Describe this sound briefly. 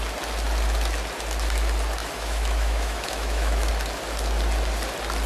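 Meditation background soundscape.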